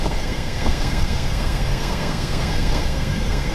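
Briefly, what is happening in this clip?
An engine running steadily.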